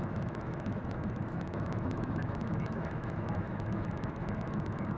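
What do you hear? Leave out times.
Steady road and engine noise heard inside a moving car's cabin, strongest in the low end, with many faint high clicks scattered through it.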